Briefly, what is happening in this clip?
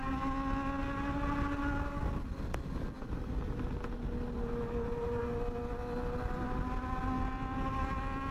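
Sport motorcycle's engine pulling through the gears at highway speed.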